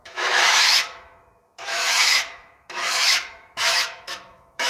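A griddle scraper rasping across the oiled steel cooktop of a 28-inch Blackstone Pro Series griddle, in about five strokes roughly a second apart, clearing a patch of the surface.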